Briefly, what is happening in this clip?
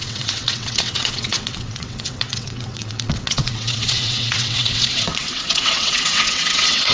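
Sausage and rice cake skewers (sotteok-sotteok) sizzling as they fry in oil in a pan.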